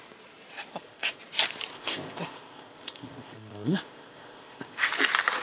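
Insect buzzing close by, broken by a few short, low vocal sounds, the longest about three and a half seconds in with a pitch that rises and falls. Scattered light clicks and rustling run through it, heaviest near the end.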